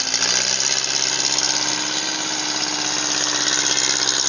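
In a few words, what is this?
tractor engine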